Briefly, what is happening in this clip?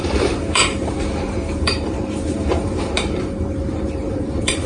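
Metal fork clinking against a plate several times.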